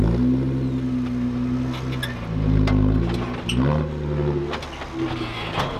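2013 Jeep Wrangler Unlimited Rubicon's 3.6-litre V6 engine revving up and down under load as the Jeep crawls over rocks. Scattered knocks and crunches of the tyres on rock run through it.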